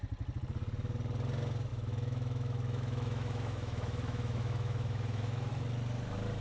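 Honda Rubicon ATV's single-cylinder engine puttering slowly at first, then picking up under throttle about half a second in and running steadily as the four-wheeler rides on.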